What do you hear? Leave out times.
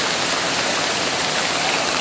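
Muddy floodwater from heavy rain rushing across a road in a steady torrent, like a river in spate.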